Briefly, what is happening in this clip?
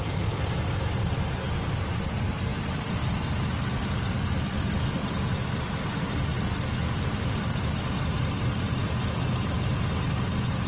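A 2012 van's engine idling steadily, heard with the microphone down in the open engine bay.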